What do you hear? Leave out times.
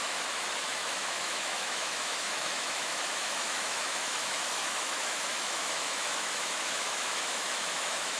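Rain-fed cascade of water tumbling over rocks.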